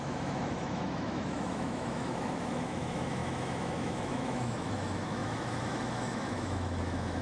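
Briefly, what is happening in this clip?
Single-engine light aircraft's piston engine and propeller running at reduced power, heard from inside the cockpit together with steady airflow noise during approach and landing.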